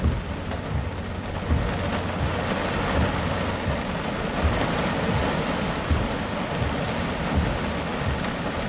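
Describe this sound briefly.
Heavy rain pelting a car's windshield and roof, heard from inside the cabin.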